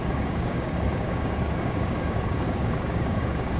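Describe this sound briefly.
Steady aircraft engine drone heard from inside the aircraft carrying the camera, an even rushing noise with several constant whining tones that hold unchanged throughout.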